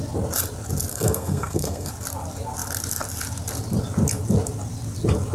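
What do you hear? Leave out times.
A person chewing pizza close to a clip-on microphone.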